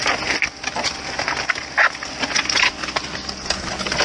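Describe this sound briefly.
Paper cement bags being torn open and emptied into a concrete mixer bucket, with a dense, irregular crackle and rustle of paper, over the steady hum of a running engine.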